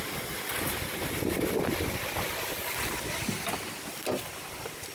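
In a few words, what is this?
car door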